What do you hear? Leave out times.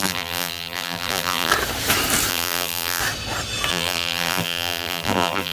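Cargo-area side trim panel and its push-in rivets being pried loose with a flathead screwdriver.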